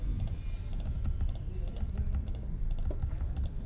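Typing on a computer keyboard: short key clicks in quick, irregular runs, over a low steady hum.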